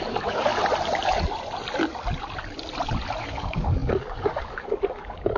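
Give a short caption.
Sea water splashing and sloshing close to the microphone as a wading person handles a floating tub in the water.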